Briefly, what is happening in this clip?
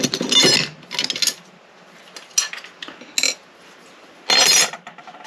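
Small metal clicks and clinks as the faceplate screws are taken out of a storefront latch and the metal parts are handled.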